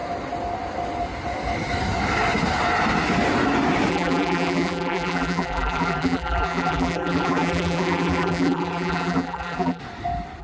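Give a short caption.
A Japanese level-crossing warning bell rings in a fast, steady pulse while a JR Tokaido Line electric commuter train passes over the crossing.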